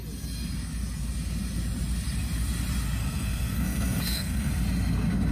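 Norfolk Southern freight train rolling on the rails, a low rumble growing steadily louder as it draws near. There is a brief high squeal about three and a half seconds in.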